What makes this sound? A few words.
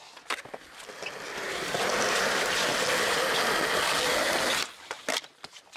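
skateboard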